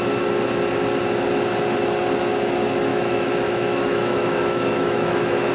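Haas VF-5 CNC machining center roughing Ren Shape tooling board with a 2.5-inch, five-insert Sandvik face mill on a long extension: a steady whine from the spindle with several held tones over an even hiss.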